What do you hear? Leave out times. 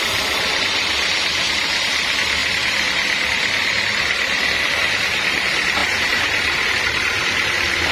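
Band sawmill running steadily: a constant mechanical drone with a steady high whine over it.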